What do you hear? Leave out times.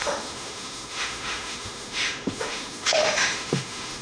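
A butcher's knife working through a raw beef hindquarter on a table, making scattered metallic clinks and scrapes.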